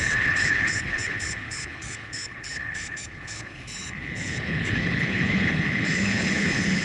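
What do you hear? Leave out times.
Airflow rushing over the microphone of a paraglider in flight.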